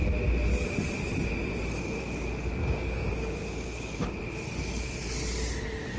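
Metro-North M8 electric multiple-unit commuter train rolling along a station platform, slowing, with a steady high-pitched squeal over the running rumble; the squeal drops in pitch about five and a half seconds in. Patches of hiss come and go.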